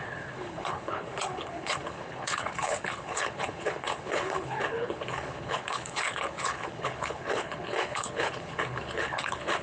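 Close-miked chewing of puri soaked in mutton gravy: a quick, irregular run of mouth clicks.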